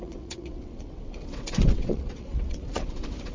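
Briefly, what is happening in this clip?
Interior noise of a Daihatsu Terios driving slowly on a village road: a steady low engine and road rumble with a few sharp knocks.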